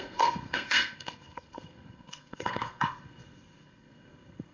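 Small clicks and taps of hands handling play dough and plastic modelling tools on a wooden table: several in the first second or so, and another cluster about two and a half seconds in.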